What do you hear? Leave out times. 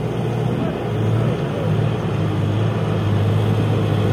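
Diesel engine of a Case 570ST backhoe loader running under work, its note shifting up and down.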